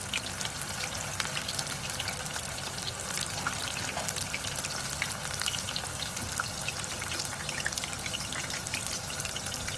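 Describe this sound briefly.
Battered shrimp deep-frying in a pot of hot oil: a steady, dense crackling sizzle.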